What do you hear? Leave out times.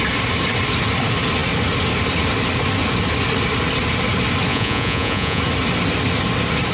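Steady, even hum of a kitchen range hood exhaust fan running. Now and then a brief soft rustle as chopped vegetables are tipped into a steel pot.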